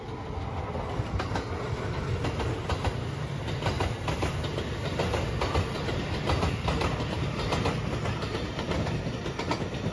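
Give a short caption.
Rapid Marine Liner electric train passing close by, its wheels clattering over rail joints in a rapid run of sharp clicks.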